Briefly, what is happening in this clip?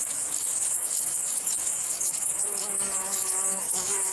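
Insects chirring in a high, rapidly pulsing chorus.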